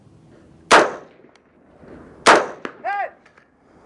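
Two rifle shots from a scoped AR-style rifle, about a second and a half apart, each with a short ring-out, followed about half a second after the second shot by a short ringing ping.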